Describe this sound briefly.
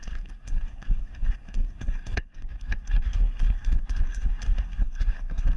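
Mountain bike rolling over a wooden plank boardwalk: the tyres clatter across the planks and the bike rattles over a steady low rumble.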